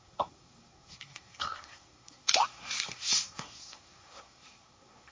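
Small Maltese dog eating off the floor, with soft, irregular chewing and crunching. Two short rising squeaks stand out, one early and one about two and a half seconds in.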